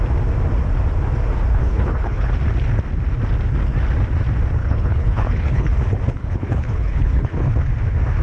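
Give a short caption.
Wind buffeting the camera microphone on a bicycle riding fast on asphalt: a loud, steady low rumble with a rush of air and tyre noise over it.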